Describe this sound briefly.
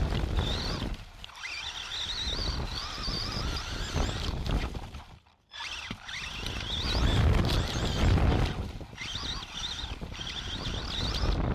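Onboard sound of an Associated SC10 RC short-course truck running over grass and gravel: a high whine from its motor and gears that rises and falls with the throttle, over heavy rumble and buffeting on the chassis-mounted camera.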